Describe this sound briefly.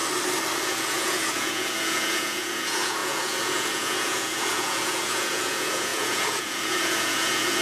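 Scroll saw running and cutting through plywood, a steady machine buzz with a hum.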